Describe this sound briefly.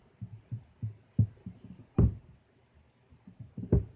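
Dull wooden knocks and thumps on a homemade wooden box trap as its trigger stick is worked, about ten irregular strikes.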